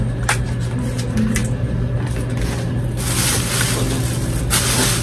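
Doll packaging being handled: a sharp click about half a second in and a few light ticks, then louder crinkling and rustling of plastic and paper from about three seconds in.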